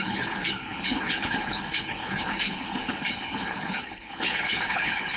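Hand-cranked iron rubber-sheet roller turning, its rollers and gears rumbling with irregular clicks and knocks as a wet latex sheet is pressed through. A few louder knocks come near the end.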